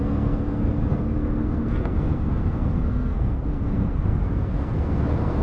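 CFMOTO 450MT's parallel-twin engine running steadily at cruising speed, with tyre and road rumble from the gravel surface. A brief tick about two seconds in.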